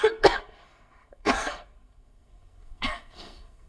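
A woman coughing several times: two sharp coughs at the start, another about one and a half seconds in, and a weaker one about three seconds in.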